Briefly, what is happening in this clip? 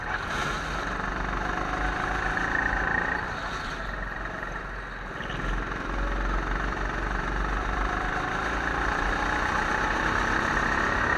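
Go-kart engine running under load through corners, its sound swelling and easing several times as the throttle is opened and lifted.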